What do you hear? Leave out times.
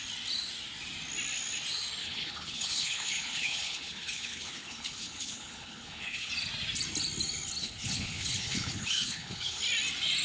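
Grey-headed flying-foxes calling in a roosting colony: a continuous chorus of high-pitched squeaks and chatter from many bats.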